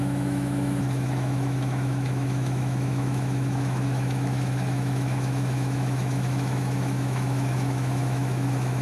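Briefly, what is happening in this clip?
Tractor engine running steadily under load, driving the PTO-powered rotor of a Menta Giromix silage unloader wagon as it cuts silage from the pile, with a dense churning noise over the engine hum. The engine pitch shifts abruptly a few times.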